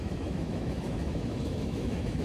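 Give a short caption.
Freight train of covered hopper cars rolling past close by: a steady, loud rumble and rattle of steel wheels on the rails.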